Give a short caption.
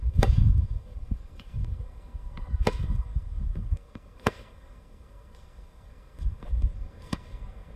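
Tennis racket striking balls.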